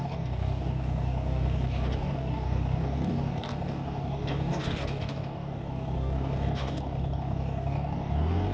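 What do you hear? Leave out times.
Compact tractor's diesel engine running under loader work, its pitch shifting up and down several times as the hydraulics lift with a log grapple.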